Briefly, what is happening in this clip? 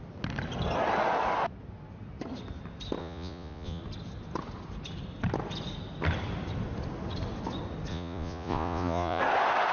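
Tennis ball struck by rackets and bouncing on an indoor hard court in rallies, a string of sharp pops.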